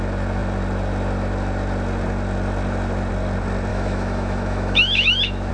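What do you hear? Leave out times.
Rally car engine idling steadily, heard from inside the cabin.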